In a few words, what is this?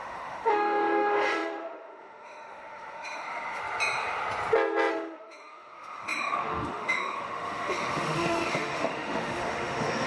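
passenger train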